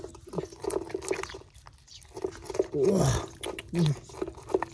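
Wet mud squelching and crackling as bare hands dig through it to pull out small fish. A few short vocal grunts or exclamations sound near the start, around the middle and near the end.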